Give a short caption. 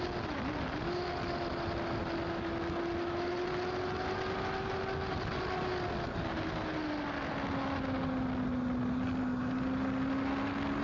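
Racing sidecar's engine heard onboard at high revs.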